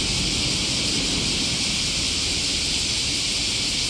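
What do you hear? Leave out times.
A steady, high-pitched insect chorus drones without a break, with a low rumble underneath.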